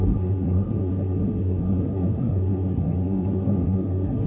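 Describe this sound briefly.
Steady cabin noise inside a CRJ200 regional jet on approach: the rush of airflow with a low drone and a thin steady whine from its rear-mounted GE CF34 turbofan engines.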